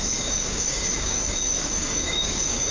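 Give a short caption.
Night-time rainforest insect chorus: several insects trilling steadily at different high pitches over a soft, even hiss.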